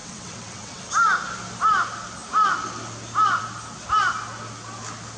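A crow cawing five times in an even series, each caw short and arched, a little under a second apart.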